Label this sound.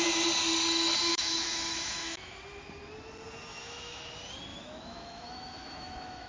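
ducted fan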